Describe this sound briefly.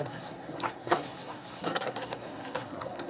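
A pot rope being hauled in by hand over the gunwale of a small open boat: scattered irregular knocks and rubbing over a steady hiss.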